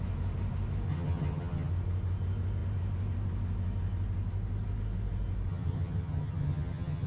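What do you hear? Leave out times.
Metrolink commuter train's diesel locomotive, pushing from the rear, running under load as the train pulls out and passes close by.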